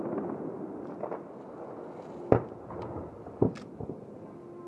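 Fireworks going off: a crackling haze at the start, then two sharp bangs about two and a half and three and a half seconds in, with fainter pops in between.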